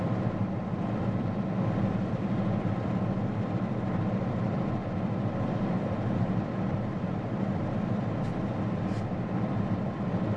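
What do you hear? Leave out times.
Four EMD GP11 diesel-electric locomotives working at full throttle, a loud steady diesel drone, as they strain to pull a heavy sand train up a snowy grade after stalling.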